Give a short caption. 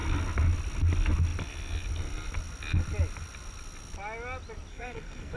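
Low rumble and a few sharp knocks on an action camera's microphone as it starts recording and is handled.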